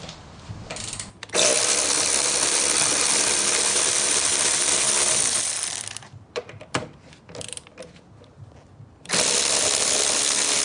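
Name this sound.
power ratchet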